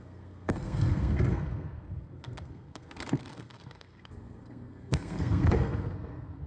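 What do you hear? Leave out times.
Aerial firework shells bursting.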